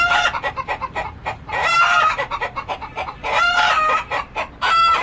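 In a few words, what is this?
chicken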